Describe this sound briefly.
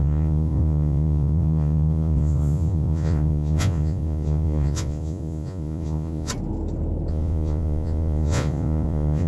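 VW Caddy 2.0 TDI four-cylinder diesel engine and road noise heard from inside the cab while driving at low town speed.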